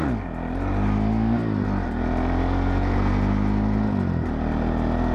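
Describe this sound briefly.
Bajaj Pulsar NS200 single-cylinder engine running under way.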